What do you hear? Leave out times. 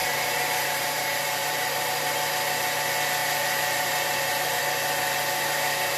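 Porter-Cable bench disc sander running steadily, its motor hum and disc noise even throughout, while a small wooden chair-spindle piece is held against the disc and sanded flat.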